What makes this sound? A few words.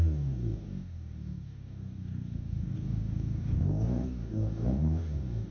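car exhaust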